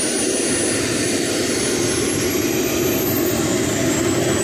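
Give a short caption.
Small gas-turbine engine of a Y2K turbine mini bike running under way, a loud steady jet rush with a high whine that falls and rises in pitch several times.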